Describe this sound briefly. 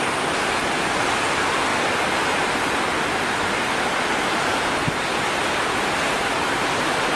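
Torrential typhoon rain pouring down.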